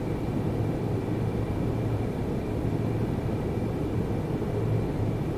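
Steady low rumble of room background noise with a faint, thin high whine, and no distinct events.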